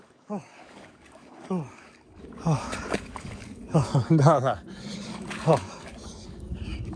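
A man gasping and grunting from the cold shock as he climbs out of an icy river, in short breathy bursts, with water sloshing and splashing around him.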